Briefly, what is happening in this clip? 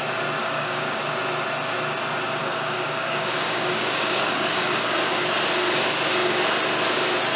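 Lathe spinning a set of buffing wheels: a steady motor whir with a low hum while a dyed briar pipe is buffed against the wheel.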